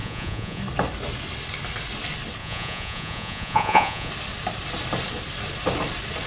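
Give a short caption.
Chopped vegetables sizzling in hot oil in a nonstick pan, stirred with a wooden spatula that now and then knocks and scrapes against the pan. The sizzle grows steadily louder.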